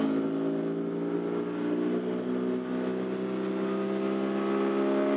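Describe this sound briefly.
Zontes G1 125 motorcycle's single-cylinder four-stroke engine running under way from a rider's-eye position, its note climbing slowly as it pulls through the gears.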